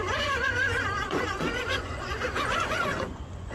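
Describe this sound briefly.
Electric motor and geared drivetrain of an RC4WD Gelände II 1:10 scale crawler whining under throttle as it climbs a loose dirt and rock slope, the whine rising and falling in pitch, with a few short clicks from the tyres and chassis on rock.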